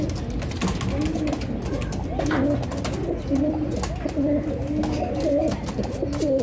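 Domestic pigeons cooing over and over, several calls overlapping, with scattered light clicks.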